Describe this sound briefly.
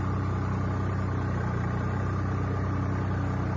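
Swaraj 742FE tractor's three-cylinder diesel engine running at a steady pace, heard close up from the driver's seat as an even low drone.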